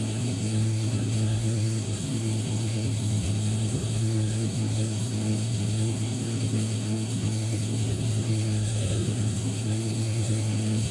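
PC speakers putting out a steady electrical hum, a strong low tone with a hiss layered over it, that starts abruptly and then holds unchanged. It is the computer's own internal electrical noise leaking into the audio output while the computer is under load and nothing is playing.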